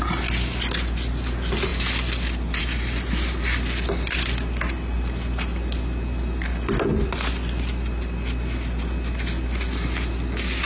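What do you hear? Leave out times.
Cardstock paper petals being handled and pressed together: soft rustles and scrapes of paper.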